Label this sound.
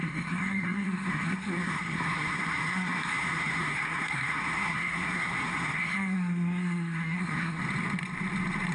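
race car engine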